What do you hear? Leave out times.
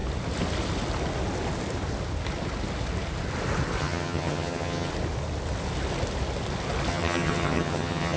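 Sea waves washing against shore rocks.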